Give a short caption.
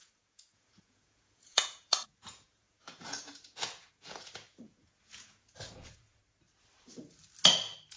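A metal spoon and fork clinking and scraping against ceramic bowls in irregular bursts while creamy dressing is scooped onto pasta and the salad is mixed.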